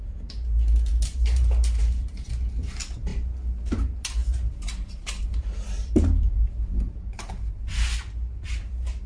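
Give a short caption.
Pencil scratching as cut lines are marked on a plywood board, with irregular clicks and light knocks from handling a ruler and tools, over a low steady hum.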